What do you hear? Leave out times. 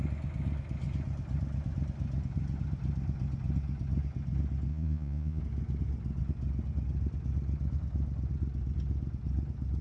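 Ford high-performance 289 V8 in a 1964 Fairlane 500 idling steadily, a low, even engine note with a fast pulse, from a car whose exhaust has a leak.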